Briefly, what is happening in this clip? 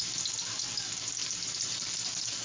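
Minced garlic sizzling in hot oil in a metal wok. The sizzle starts suddenly as it goes in and runs on, with a metal ladle stirring and scraping and clinking sharply against the wok now and then.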